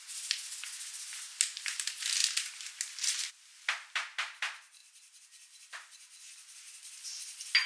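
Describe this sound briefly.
Seasoning being sprinkled over raw chopped duck in a stainless steel pan: a spice packet rustling and crinkling with dense small taps and rustles.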